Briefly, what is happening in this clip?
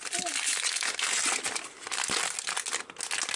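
A foil Pokémon trading-card booster pack wrapper crinkling and tearing as it is ripped open by hand.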